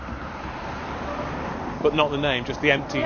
Efford Walk Two: The Royal Marine - The Royal Marine